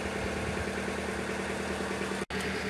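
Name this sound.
boat engine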